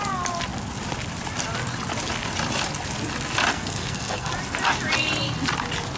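Footsteps on a concrete sidewalk over a steady outdoor hush, with a few sharper knocks in the second half and faint voices of people walking ahead.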